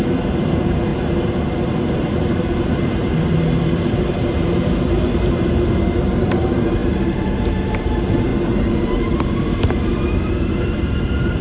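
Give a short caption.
Jet airliner engines heard from inside the cabin: a steady rumble with a constant hum.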